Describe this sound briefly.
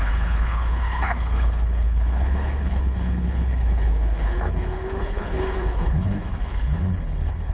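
MGB GT's four-cylinder engine heard from inside the cabin, running at low revs in slow traffic.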